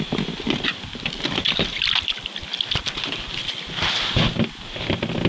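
Rustling of winter clothing with scattered clicks and knocks as an ice angler handles his rod, line and catch over the ice hole; one sharper knock stands out about one and a half seconds in.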